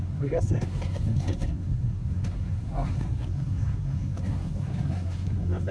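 A steady low engine hum running evenly throughout, with short bits of voices over it.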